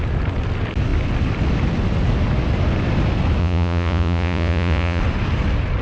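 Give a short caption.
Wind buffeting the camera microphone on a moving mountain bike, a steady deep rumble mixed with tyre noise on the dirt trail.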